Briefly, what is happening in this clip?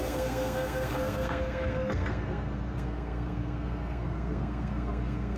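MTR M-train electric multiple unit at a platform.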